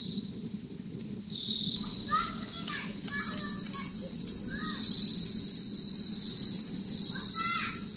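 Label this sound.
rooster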